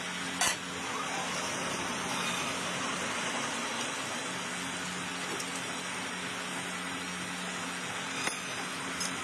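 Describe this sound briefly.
Metal workshop machinery.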